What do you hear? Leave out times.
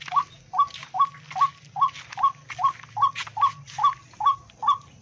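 Rail (tikling) calling.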